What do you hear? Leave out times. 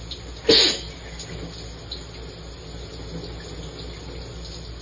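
Five loud sneezes at irregular intervals over the steady hiss of a running shower.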